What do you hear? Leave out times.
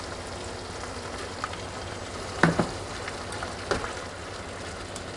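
Tomato and onion sauce sizzling steadily in a frying pan on a gas stove. Metal spoon and skimmer click against the pan and bowl as salt is added and stirred in.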